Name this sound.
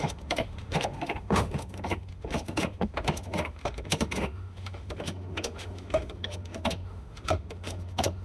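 floor jack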